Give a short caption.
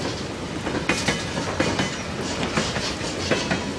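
Freight train of tank cars rolling past close by, its wheels clicking and clattering over the rail joints.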